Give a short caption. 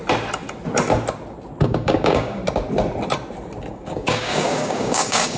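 Irregular metallic clicks and knocks of a rear-sight pusher tool being handled while its pusher screw is turned with a hex key to drift a pistol's rear sight.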